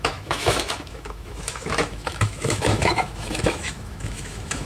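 Cardboard packaging and a plastic-bodied RC car being handled: scattered light taps, clicks and rustles as the car is lifted out of its box, the sharpest tap about three seconds in.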